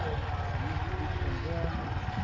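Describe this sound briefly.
Boda boda motorcycle taxi on the move: engine running under heavy wind rumble on the microphone.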